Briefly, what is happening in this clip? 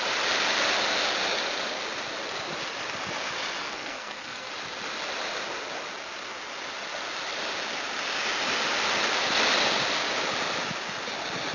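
Small waves breaking and washing up a sandy beach.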